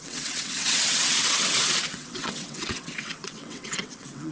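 Thin plastic bag crinkling as it is handled, loudest from about one to two seconds in, followed by scattered light clicks and crackles as a plastic water bottle is picked up and handled.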